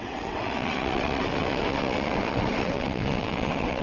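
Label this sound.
freight train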